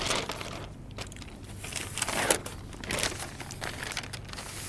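Newspaper pages being turned and leafed through: a series of papery rustles and crinkles, the loudest about two and a half seconds in.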